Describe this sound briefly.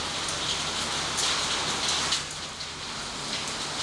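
Refrigerator recycling line machinery running: a loud, dense hiss with irregular crackling and a steady low hum underneath.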